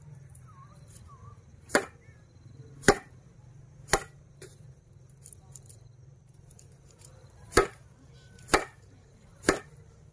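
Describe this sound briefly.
A bundle of dried broom grass swung and struck down hard, eight sharp slaps.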